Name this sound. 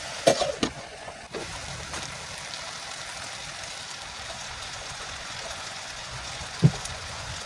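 frying food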